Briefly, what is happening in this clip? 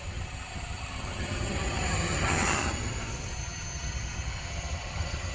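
HK-450 electric RC helicopter in flight.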